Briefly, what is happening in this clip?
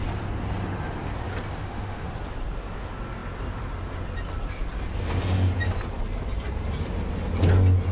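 Street traffic: vehicles passing close by with a heavy low rumble that swells several times.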